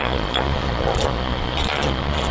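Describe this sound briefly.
Load-securing chain and ratchet chain binder being worked: scattered metal clanks and knocks.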